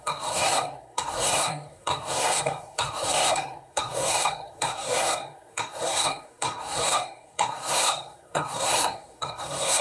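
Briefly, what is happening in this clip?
Flat file rasping across the steel axe bit of a Pulaski held in a vise, sharpening the edge.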